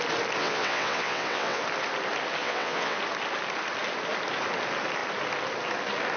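Audience applauding, a large crowd clapping steadily.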